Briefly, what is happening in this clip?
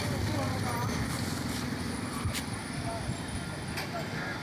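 A motor vehicle's low engine hum with people's voices in the background.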